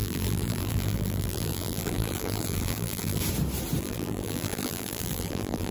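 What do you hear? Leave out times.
Steady rumbling, rustling noise of a handheld camera's microphone being rubbed and handled by gloved hands.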